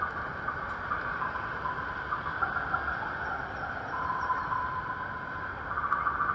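Steady city street ambience at a busy intersection: traffic and crowd hubbub, with faint short high tones coming and going, and a longer steady tone about four seconds in.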